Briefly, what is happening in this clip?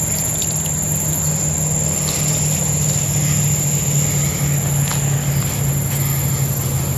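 Steady low rumble of distant freeway traffic, growing gradually louder.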